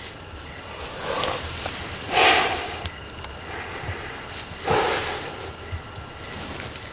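Insects trilling steadily at a high pitch. Three soft breathy swishes cross it about one and a half, two and a half and four and a half seconds in, the middle one loudest.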